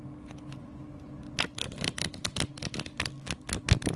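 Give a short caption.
Paper pages of a small photo flip book being thumbed and flicked by hand.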